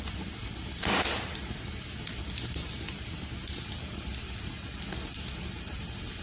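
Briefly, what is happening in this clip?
Log fire in a fireplace crackling: scattered sharp pops over a low, steady rumble of the flames.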